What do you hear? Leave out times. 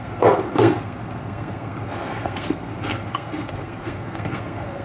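Tableware being handled at a table: light clicks of a plastic food container and its lid.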